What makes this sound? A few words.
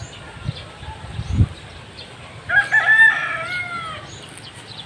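rooster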